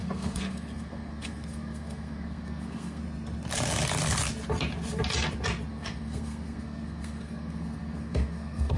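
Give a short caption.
Tarot cards being shuffled by hand.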